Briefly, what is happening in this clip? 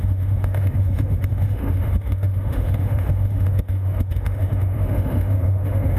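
Steady, loud low rumble of wind and road vibration picked up by a seat-post-mounted camera on a moving bicycle.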